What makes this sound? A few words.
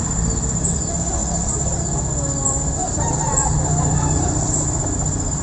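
insects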